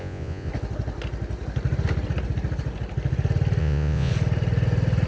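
Small motorcycle engine running under way with a steady low pulsing, growing louder about two and a half seconds in as its pitch rises slightly.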